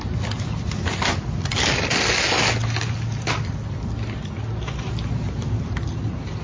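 Food packaging being handled: a couple of sharp clicks and a loud crinkling rustle about two seconds in.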